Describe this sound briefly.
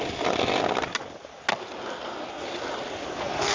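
Skateboard wheels rolling over asphalt, broken by several sharp clacks of the board popping and landing.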